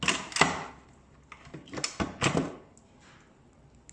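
Stainless steel lid of an electric pressure cooker being twisted open and lifted off the pot: several sharp metal clicks and clunks over about two and a half seconds.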